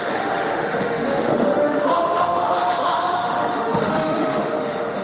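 Futsal ball being kicked and bouncing on the hard floor of an indoor sports hall, a string of sharp knocks that ring in the hall, the loudest about three and a half seconds in. Players' voices shout over it.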